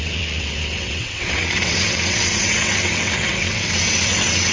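Water spraying hard from a hose's spray nozzle, a steady hiss, over the steady hum of a Seaflo 33-series 12-volt diaphragm pressure pump, which dips briefly about a second in.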